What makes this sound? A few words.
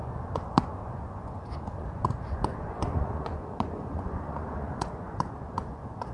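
jump rope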